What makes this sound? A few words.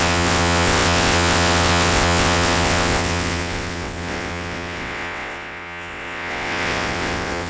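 wind noise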